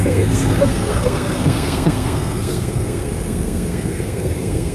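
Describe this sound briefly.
A vehicle passing on the road.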